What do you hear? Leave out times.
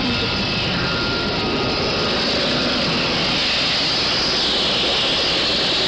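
Bell 206 JetRanger III helicopter running close by.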